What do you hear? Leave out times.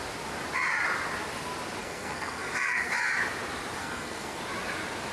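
Crow cawing.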